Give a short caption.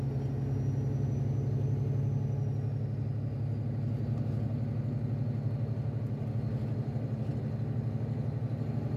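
A semi truck's diesel engine, heard from inside the cab, pulling up through the gears.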